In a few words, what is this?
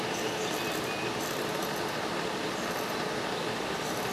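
hum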